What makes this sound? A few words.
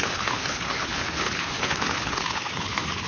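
rain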